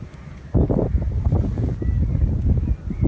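Wind buffeting a phone microphone: an uneven low rumble with irregular bumps that starts about half a second in. A few faint high calls sound above it.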